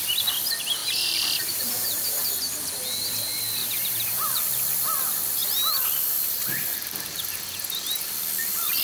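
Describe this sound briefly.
Tropical forest birds calling and chirping over a steady high hiss, with a few short runs of quickly repeated notes.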